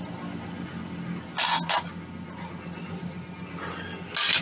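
Hand hammer striking a steel machete blade, cut from a chainsaw guide bar, on an anvil, each blow a sharp metallic clang. Two quick strikes come about one and a half seconds in, and one more near the end.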